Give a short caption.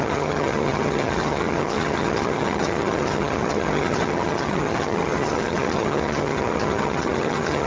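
Steady whir of a motor moving air, with a low hum underneath and faint light ticks scattered through it.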